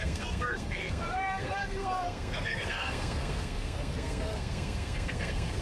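Light aircraft's engine and the rush of wind through its open door, a loud, steady low noise, with people's voices calling out over it during the first three seconds and briefly near the end.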